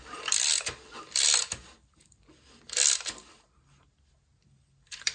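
Hand ratchet clicking in short bursts on its return strokes as a 40 mm socket turns a motorcycle engine's crankshaft by hand. There are four bursts, and the clicking stops about three and a half seconds in.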